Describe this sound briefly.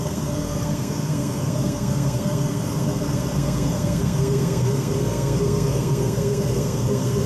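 Steady test noise, an even hiss-like rush, played through a 3-way speaker box while the tuning software measures its delay and frequency response.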